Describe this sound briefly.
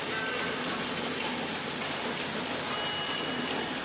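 Heavy rain pouring down: a steady rush of water with many close, sharp drop hits on the paving.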